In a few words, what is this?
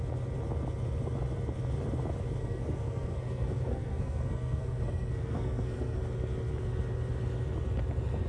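race boat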